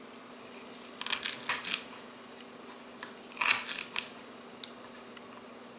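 Knife cutting a peeled cattail rhizome into small pieces on a plastic cutting board: two short clusters of crisp clicks and taps, one about half a second in and a louder one about three and a half seconds in, over a faint steady hum.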